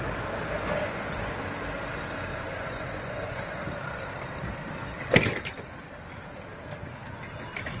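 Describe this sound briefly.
Road traffic heard from a moving vehicle.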